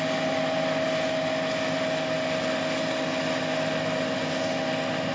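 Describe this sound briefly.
John Deere S670 combine harvesters working through standing wheat: a steady diesel engine drone with several steady humming tones from the machines over a rushing noise of threshing and cutting.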